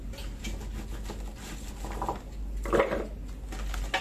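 Peeled garlic cloves being scooped by hand out of a stainless steel pot, clattering and rubbing against the metal, with short clatters about two seconds in and again, louder, about three seconds in.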